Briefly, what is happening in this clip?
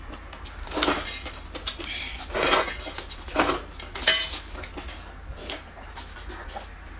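A person slurping noodles and broth from a bowl.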